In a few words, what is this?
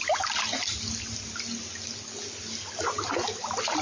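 wading water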